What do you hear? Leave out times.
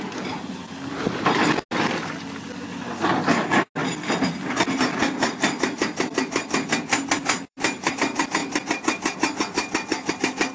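CMB CM 550 TP hydraulic breaker on a CAT 345 excavator hammering in a rapid, even stream of blows. The excavator's engine runs steadily underneath.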